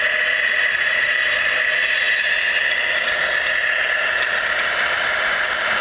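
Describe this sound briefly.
Radio-controlled scale semi-truck tractor units driving on asphalt: a steady high-pitched whine over a lower hum, with a few slight shifts in pitch.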